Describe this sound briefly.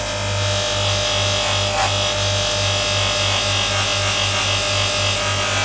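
Fine P1200 sandpaper rubbed by hand on a steel C-clamp's screw shaft and swivel pad, in short scratchy strokes with pauses.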